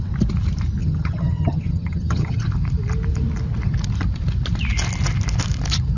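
Small wet clicks and smacks of a baby macaque sucking milk from a squeeze pouch held to its mouth, over a steady low rumble. A brief falling high chirp sounds about five seconds in.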